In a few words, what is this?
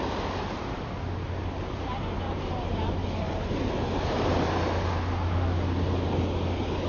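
ocean waves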